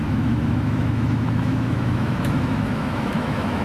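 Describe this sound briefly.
Motor vehicle engines running, with a steady low drone whose pitch shifts a few times, and several vehicles passing by on the road.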